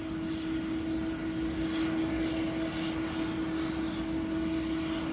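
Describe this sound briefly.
Jet engines of a wide-body twin-engine airliner running steadily at low power on the runway: a constant whine over a broad rumble.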